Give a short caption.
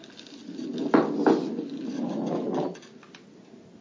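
Closed-face spincast fishing reel being cranked to wind line onto its spool.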